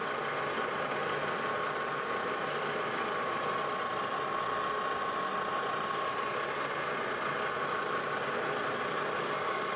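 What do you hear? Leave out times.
Lodge & Shipley engine lathe running under a facing cut, the tool taking a light pass across the face of a flange held in the chuck.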